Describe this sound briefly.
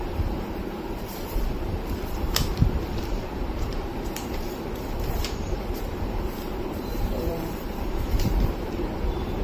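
Sheet of paper being folded and creased by hand on a plastic tray, giving a few sharp crinkles and taps over a steady low background hum.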